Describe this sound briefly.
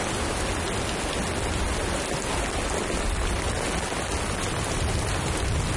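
Steady rain falling, an even hiss of drops across the grassland.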